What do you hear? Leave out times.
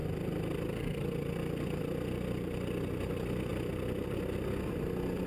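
Go-kart engine running continuously, heard from on board the kart while it is driven, its note holding fairly steady with small shifts in pitch.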